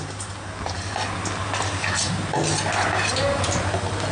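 Metal spoon clinking and scraping against a steel container while soft solid ghee is scooped out and dropped into a kadhai, in light scattered knocks with a sharper clink about halfway through, over a low steady hum.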